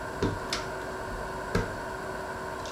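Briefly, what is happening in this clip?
About ten light, scattered clicks and taps of a kitchen knife and sausage slices on a wooden cutting board as the knife is set down and the slices are pushed into place, over a faint steady hum.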